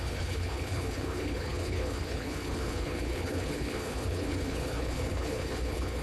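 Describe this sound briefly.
Motorcycle engine running at a steady cruising speed, with a strong low rumble and steady wind and road noise.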